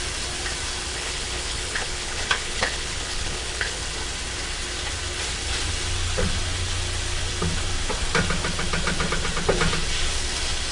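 Vegetables and chicken sizzling steadily in a frying pan, stirred with a wooden spatula that clicks and scrapes against the pan now and then, with a quick run of clicks about eight seconds in.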